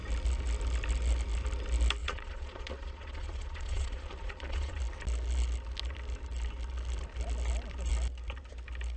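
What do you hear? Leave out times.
Wind buffeting an action camera's microphone while riding a mountain bike, with the clatter and rattle of the bike over rough ground.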